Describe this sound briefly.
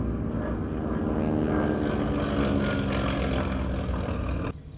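Piston-engine propeller planes flying past, their engines droning with a dense stack of tones that drifts slightly in pitch, as picked up by a parabolic dish microphone.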